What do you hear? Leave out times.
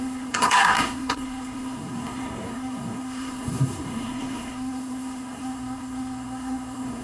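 Small parts handled on a workbench.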